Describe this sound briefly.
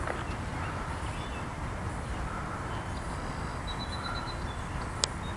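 Electric motor and propeller of a ParkZone T-28 Trojan RC plane spinning up for takeoff.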